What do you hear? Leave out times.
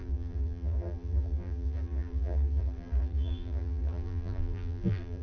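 Steady low electrical hum.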